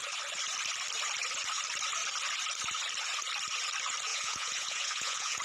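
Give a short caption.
Water splashing and sloshing as a person wades through shallow river water: a steady wash of splashing noise with many small crackles throughout.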